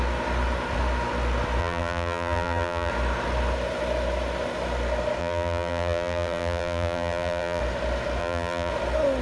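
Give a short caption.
Massey Ferguson 375 and 385 four-cylinder diesel tractor engines running steadily under load while driving a 60-blade rotavator, with a pulsing low rumble.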